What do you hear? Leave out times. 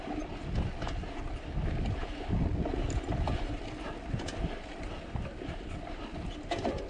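Mountain bike ridden over a rough trail, recorded from on board: wind rumbling on the microphone, tyre noise and the frequent rattles and clicks of the bike over bumps.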